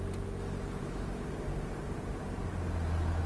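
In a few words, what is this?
car engine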